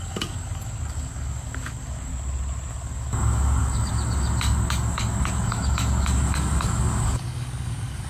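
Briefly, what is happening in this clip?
Knife strokes whittling a wooden atlatl.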